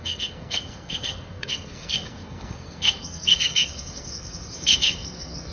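Wild birds chirping: a string of short, sharp calls, joined about halfway through by a fast, high trill.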